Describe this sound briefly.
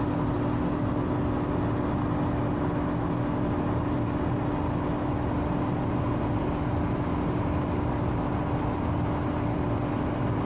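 Steady vehicle running noise: a continuous rush of road and engine sound with a constant low hum.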